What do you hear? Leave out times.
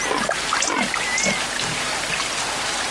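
Leopards lapping water from a pool, a run of wet clicks and slurps, with short high chirps and whistles scattered through.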